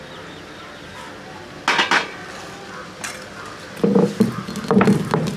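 Stone roller of an ammi, a flat stone grinding slab, crushing dried red chillies and black peppercorns: rhythmic grinding strokes, a little over one a second, starting about three and a half seconds in. A short clink about one and a half seconds in.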